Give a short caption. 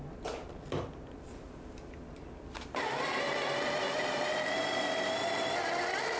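Clinks and knocks of kitchenware as onion pieces are spooned into a plastic chopper bowl.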